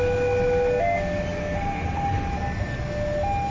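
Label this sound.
level crossing alarm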